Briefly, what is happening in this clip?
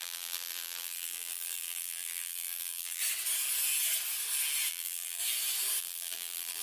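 A few knocks and handling clatter.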